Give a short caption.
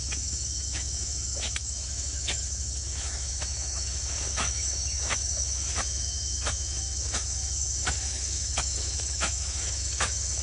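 Insects chirring in one steady, high-pitched drone, with a steady low hum underneath and a few faint scattered clicks.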